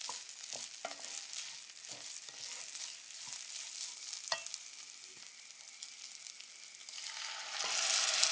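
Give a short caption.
Rice grains sizzling in hot butter and oil in an enamelled cast-iron pot, stirred and scraped with a wooden spatula, with many small clicks.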